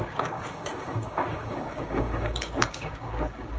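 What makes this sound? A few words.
soldering iron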